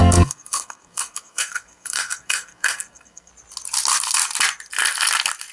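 Crisp fried semolina pani puri shell crackling as it is squeezed and crushed in the hand: a string of sharp single crunches, then a denser run of crackling near the end as the shell breaks apart.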